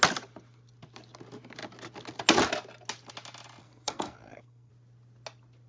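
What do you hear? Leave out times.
Cardboard-and-plastic doll box being handled and its tabs cut: irregular clicks, scrapes and rustles.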